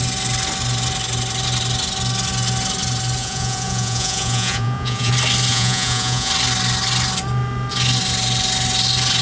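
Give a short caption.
Abrasive paper hissing against the inside of an oak mortar bowl spinning on a wood lathe, with two short breaks.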